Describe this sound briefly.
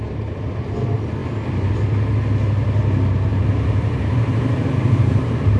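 The Cummins ISL9 inline-six diesel of a 2011 NABI 416.15 transit bus, heard from on board while under way.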